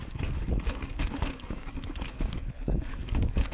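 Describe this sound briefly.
Mountain bike riding over a rocky trail: tyres on stone and gravel, with a steady run of knocks and rattles from the bike over bumps and a constant low rumble.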